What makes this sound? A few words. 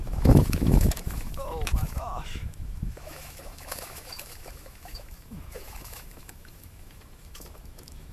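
fish splashing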